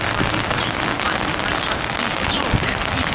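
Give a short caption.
Steady rain falling on standing floodwater and wet grass.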